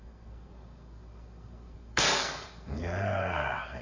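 A single shot from a Crosman 392PA .22 multi-pump pneumatic air rifle: one sharp crack a little over one and a half seconds in, dying away within half a second, followed by a man's voice.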